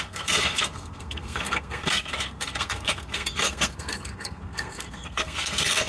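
Metal clinks and scrapes of bolts and clamps being shifted along an aluminium solar-panel mounting rail: several separate sharp clicks, a second or two apart.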